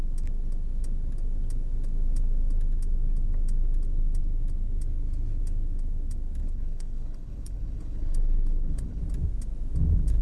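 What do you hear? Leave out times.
Steady low rumble of a car on the move, heard from inside the cabin.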